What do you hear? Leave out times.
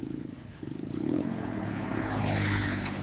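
Motor vehicles passing on the road, with engine hum throughout.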